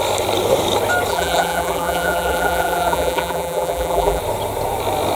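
A faint rooster crow, once, wavering at first and ending in a long held note, over quiet outdoor background.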